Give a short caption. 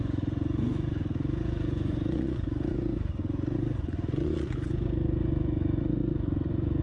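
Dirt bike engine running under way on a trail, heard from the rider's own bike.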